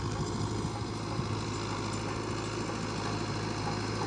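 Fiat 640 tractor's four-cylinder diesel engine running steadily under load, pulling a 16-disc harrow through sand.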